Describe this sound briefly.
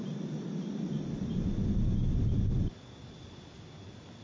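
Insects trilling steadily on one high note.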